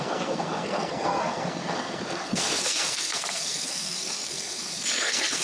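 Compressed air hissing at a tyre changer: a sudden loud hiss starts about two and a half seconds in and lasts a couple of seconds, then a second shorter hiss comes near the end.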